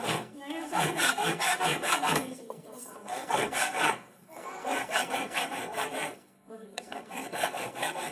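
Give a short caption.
Hand filing of silver with a long flat steel file.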